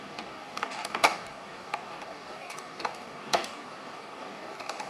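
Scattered clicks and knocks from a small tripod being handled. The two sharpest come about a second in and about three and a half seconds in.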